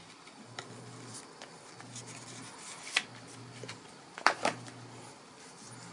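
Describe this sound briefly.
Paper and cardboard packaging being handled: scattered soft taps and rustles.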